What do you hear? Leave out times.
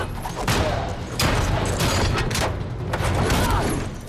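Movie fight-scene sound: a quick run of hits, thuds and scuffles, with chains and a metal frame clanking, over a steady low rumble.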